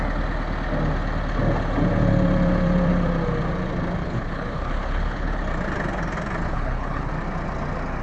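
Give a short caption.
Massey Ferguson 385 tractor's four-cylinder diesel engine working under load as its front loader bucket pushes through wet mud.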